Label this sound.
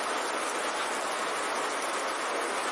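noise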